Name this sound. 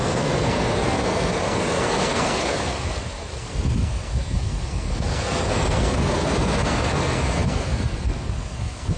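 ocean waves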